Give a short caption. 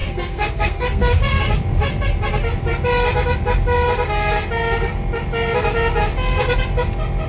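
Multi-tone 'telolet' basuri horn playing a tune in short, rhythmic notes, heard from inside a moving car over the low rumble of the car and road.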